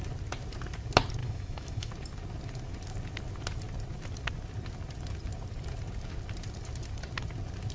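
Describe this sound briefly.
Wood logs burning in a fireplace.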